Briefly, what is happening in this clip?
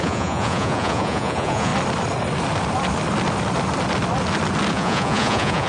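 Wind buffeting the microphone over the low rumble of a moving vehicle on the road.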